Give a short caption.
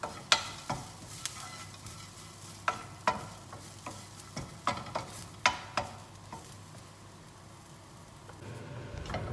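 Wooden spoon stirring and scraping grated coconut and rice being roasted in a frying pan, with frequent irregular knocks of the spoon against the pan over a faint sizzle.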